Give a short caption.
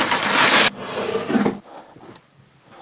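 Four heavy footsteps thudding down carpeted stairs.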